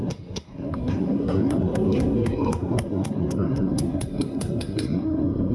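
Farrier's hammer striking horseshoe nails on a horse's hoof, with a metallic ring: a few blows about half a second to half a second in, then a quick run of about four light strikes a second that stops shortly before the end, over a steady background noise.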